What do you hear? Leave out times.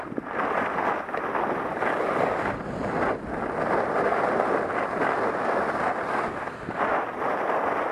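Rushing noise of skiing down a groomed slope: skis scraping over hard-packed snow, with wind on the camera's microphone.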